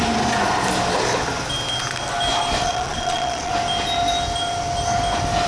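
Kanto Railway KiHa 5000-series diesel railcar No. 5003 approaching along the track with its diesel engine running. A steady mid-pitched tone sounds from about two and a half seconds in, with short high-pitched beeps repeating over it.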